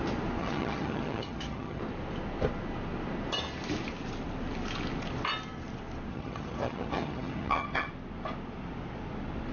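Hot water poured from a metal saucepan into a stainless steel bowl of fish pieces, scalding them, with a few sharp metallic clinks of pan and bowl. The steady noise of a commercial kitchen range runs underneath.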